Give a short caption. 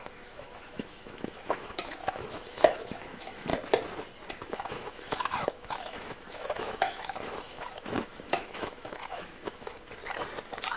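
Close-up crunching and chewing of powdery blender-crushed ice, in irregular crackly bites throughout. A faint steady hum sits underneath.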